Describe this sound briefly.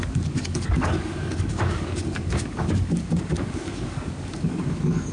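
Foam sponge brush dabbing paint onto a paper cut-out on a table: a faint, uneven patter of soft taps.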